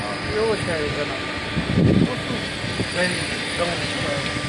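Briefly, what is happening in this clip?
Steady machine hum with a few steady tones.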